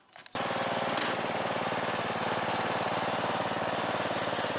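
Riding lawn mower engine running steadily with an even, fast pulse, cutting in abruptly about half a second in; a few faint clicks before it.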